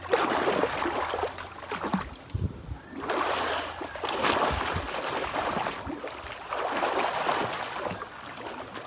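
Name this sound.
pool water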